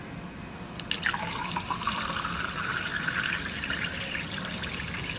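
Carbonated soda water poured in a thin stream into a tall glass tumbler: a short click about a second in, then a steady faint splashing and fizzing as the glass fills.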